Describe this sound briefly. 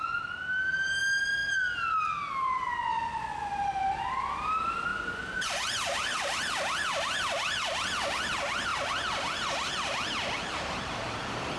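Emergency-vehicle sirens in succession: an ambulance siren falling away.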